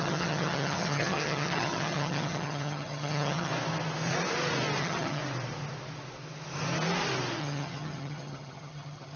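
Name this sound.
car engine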